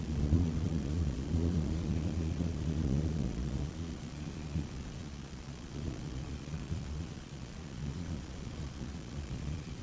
Sound effects > Natural elements and explosions
THUN-Samsung Galaxy Smartphone Thunder, Big, Rumble, Distant, Rain Nicholas Judy TDC
Big thunder rumbling in distance with rain.
rain, big, rumble, distance, thunder, Phone-recording